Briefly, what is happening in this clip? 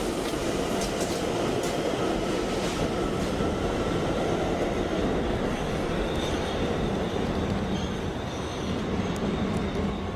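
Five-car Kawasaki R211A subway train running past along the platform.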